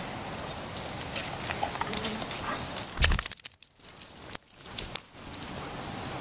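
Footsteps crunching and crackling over dry fallen leaves and twigs, with a low thump of the camera being handled about three seconds in.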